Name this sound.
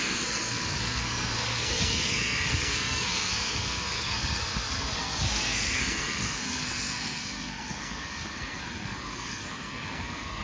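vehicle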